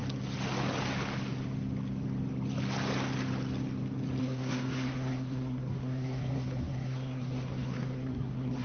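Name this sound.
boat engine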